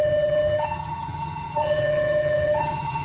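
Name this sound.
level crossing alarm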